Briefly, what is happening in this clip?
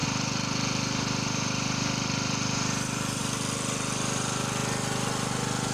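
Small engine running steadily at one speed, a loud drone with a rapid, even pulse.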